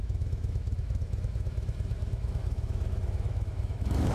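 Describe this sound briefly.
A 2014 Harley-Davidson Street Glide Special's 103 cubic-inch V-twin idling through aftermarket slip-on mufflers with a deep rumble.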